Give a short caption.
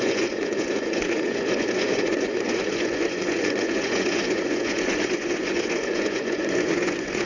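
A drift trike rolling fast downhill on asphalt: its hard plastic rear wheels make a loud, steady rolling roar that stays unbroken for the whole run.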